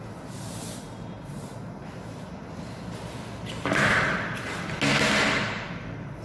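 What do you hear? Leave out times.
Sheets of paper handled on a tabletop.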